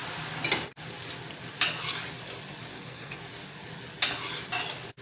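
Gram-flour batter drops (boondi) sizzling steadily as they deep-fry in hot oil. A few short metal clinks and scrapes come from the perforated ladle and wire skimmer working over the pan, about half a second in, about one and a half seconds in and near the end.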